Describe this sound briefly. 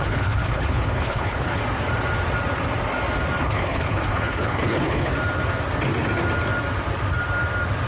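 Crawler bulldozers' diesel engines running with a low, steady rumble while a backup alarm beeps at an even pace.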